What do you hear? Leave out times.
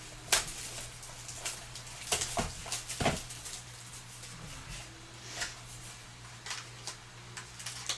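Hands opening a small cardboard trading-card box and handling its contents.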